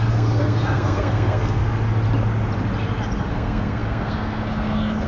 八里, Bali Dist., New Taipei Cit - In the small fishing pier
In the small fishing pier, traffic sound
Sony PCM D50